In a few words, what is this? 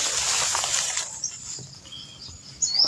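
rustling, bird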